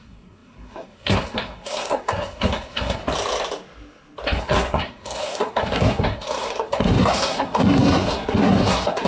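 Irregular clattering and scraping from a Husqvarna 40 chainsaw being handled and worked on, with a run of louder knocks in the second half.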